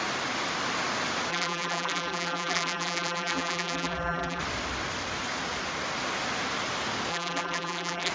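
Heavy rain pouring down in a steady hiss. A brief low rumble comes about halfway through.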